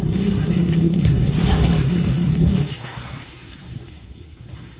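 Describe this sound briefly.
Spinning reel cranked steadily to wind in line.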